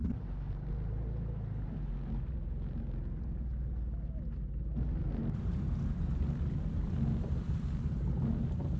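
Can-Am ATV engines running at low revs through mud and water, with wind noise on the microphone.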